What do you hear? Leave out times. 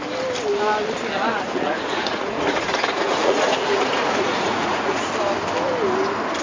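Busy street ambience: a steady din with snatches of indistinct voices from passers-by.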